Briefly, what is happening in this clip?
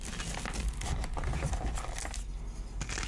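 Dyed gym chalk being crushed and crumbled by hand: crunchy crackling as the blocks break up, coming in spells with brief pauses between, and loose powder rustling under the fingers.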